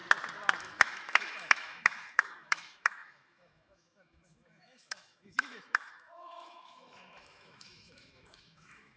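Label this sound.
table tennis ball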